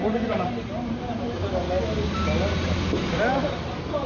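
People talking, over a low steady hum, with one sharp tap a little after three seconds in.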